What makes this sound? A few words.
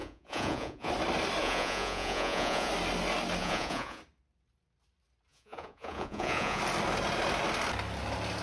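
power saw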